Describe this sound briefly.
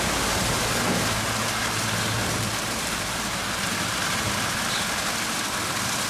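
Ceccato Hydrus Tech rollover car wash at work: its rotating side brushes scrub a van amid spraying water, making a steady rushing, splashing noise. A low motor hum from the gantry comes and goes beneath it.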